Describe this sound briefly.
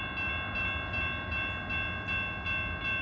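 Railroad grade-crossing warning bell ringing in a steady rapid pulse while the crossing gates lower.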